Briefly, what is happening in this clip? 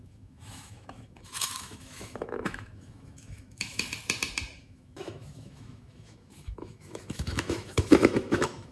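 Thin plastic crinkling and crackling in several bursts, with short quiet gaps between, as hands handle small plastic containers.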